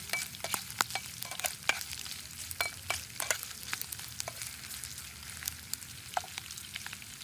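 Cubed pork frying in a pan, sizzling steadily with many sharp crackling pops, while a metal spatula stirs and scrapes it. The pops come thickest in the first few seconds and thin out after about four seconds.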